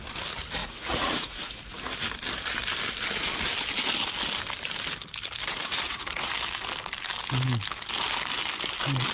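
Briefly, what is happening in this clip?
Plastic produce bags and packaging crinkling and rustling steadily as a gloved hand rummages through bagged vegetables and cardboard boxes.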